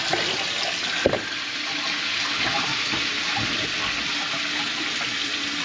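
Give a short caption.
Kitchen faucet running into a stainless steel sink, the water going down a drain just cleared of a grease clog.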